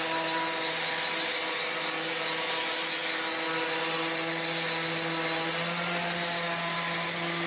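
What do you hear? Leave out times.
Parkside random orbital sander running steadily, its coarse 40-grit 125 mm hook-and-loop disc scrubbing bare pine: an even motor hum under a constant sanding hiss.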